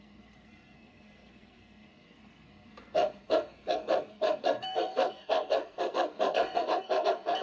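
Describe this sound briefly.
Sound system of a Bachmann G-scale Two-Truck Climax steam locomotive model.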